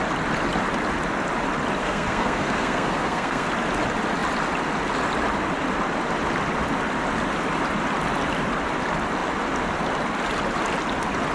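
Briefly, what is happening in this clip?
Fast-flowing river running high after rain: a steady, even rush of water.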